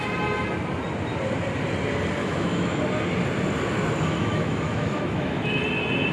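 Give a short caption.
Busy city road traffic: a steady noise of passing vehicles.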